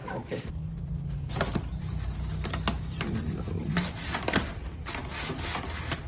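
Irregular clicks and knocks of a dryer vent hose and its metal end fitting being handled and pushed together, over a low steady hum that starts about a second in.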